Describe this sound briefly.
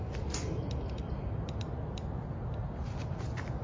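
A long-handled tool clicking and creaking as it is worked against a wire-mesh cage fence: irregular sharp ticks.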